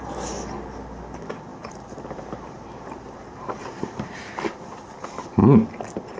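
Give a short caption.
Eating at a table: quiet chewing with small clicks and rustles, and a paper bowl of canned mackerel set down on the table.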